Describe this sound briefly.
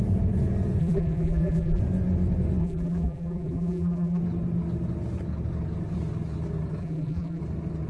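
Scania K230UB bus's five-cylinder diesel engine and drivetrain running under way, heard from inside the saloon.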